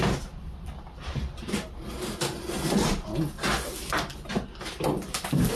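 Cardboard box being opened and its contents handled: irregular rustling and knocks, the loudest about three seconds in.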